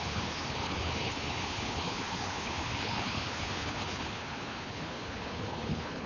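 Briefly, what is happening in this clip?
City traffic in the rain: car tyres hissing over soaked pavement and engines passing through the intersection, over a steady wash of rain and wet-road noise.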